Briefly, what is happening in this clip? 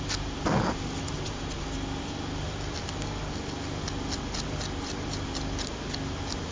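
Long acrylic fingernails scratching and tapping on a cornrowed scalp, making crisp, scratchy clicks.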